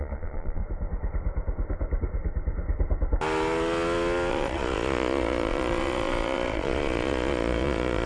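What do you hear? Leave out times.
Pitbike engine running hard around a circuit: after a muffled stretch with a loud low rumble.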